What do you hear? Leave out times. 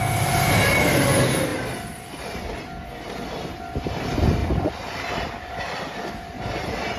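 JR Freight DF200 diesel-electric locomotive passes close.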